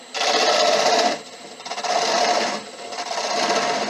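Turning tool shearing light finishing cuts across a spinning monkey puzzle wood bowl on a lathe, in three passes of about a second each with short pauses between.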